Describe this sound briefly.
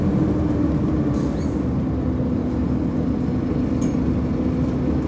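Scania Omnicity single-deck diesel bus heard from inside the passenger saloon: a steady engine rumble and hum while the bus stands.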